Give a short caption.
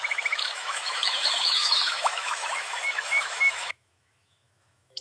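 Nature sound of frogs croaking and birds calling in high chirps and fast pulsed trills.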